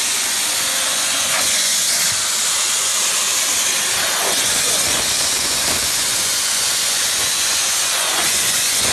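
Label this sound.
steam cleaner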